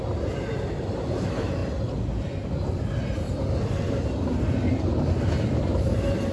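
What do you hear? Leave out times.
A freight locomotive's horn blowing loud.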